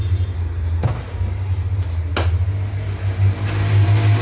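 A low, steady engine rumble that grows louder near the end, with two sharp clicks of parts being handled at the workbench.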